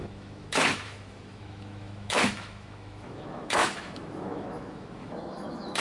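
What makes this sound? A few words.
arrow impact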